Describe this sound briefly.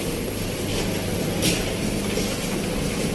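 Steady low mechanical drone inside an airport jet bridge.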